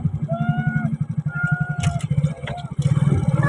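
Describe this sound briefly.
A child's high voice singing a few long, level notes over the steady low running of a small engine.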